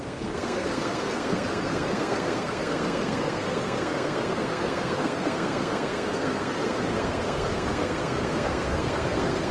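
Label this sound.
river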